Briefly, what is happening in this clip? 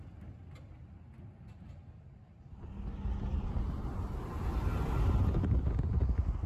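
Heavy trucks and their air horns in a run of short clips.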